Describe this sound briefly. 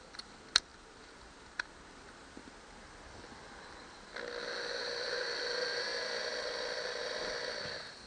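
Cordless drill boring a hole into a fibreglass boat transom. After a few light handling clicks, the drill makes a short run, pauses.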